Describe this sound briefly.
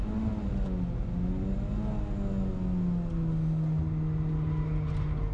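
Supercharged Honda K20 four-cylinder engine heard from inside the Civic's cabin while lapping a track.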